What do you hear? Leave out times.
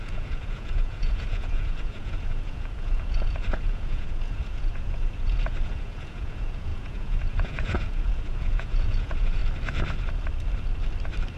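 Road bicycle rolling along a concrete trail: steady low wind rumble and tyre noise, broken by a few short sharp rattles or clicks.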